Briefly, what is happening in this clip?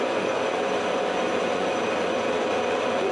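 Drilling machine running with coolant flowing over the spindle and drill bit: a steady whir with several held whining tones over a hiss.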